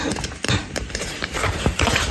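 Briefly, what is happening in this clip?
Paper banknotes and clear plastic binder envelopes rustling and crinkling as they are handled, with scattered light clicks and taps.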